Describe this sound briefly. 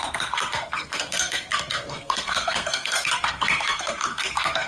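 A metal spoon beating a raw egg in a ceramic bowl.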